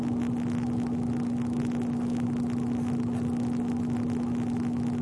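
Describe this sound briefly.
Steady low hum with a faint hiss underneath, unchanging throughout: room tone with no speech.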